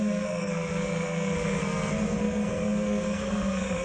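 A 5-inch FPV racing quadcopter's brushless motors (2207, 1800KV) and propellers buzzing loudly and steadily, heard close up from the camera mounted on the drone.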